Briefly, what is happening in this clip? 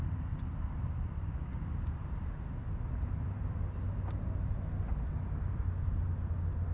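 Wood campfire crackling with sparse small pops, over a steady low hum that is the loudest sound.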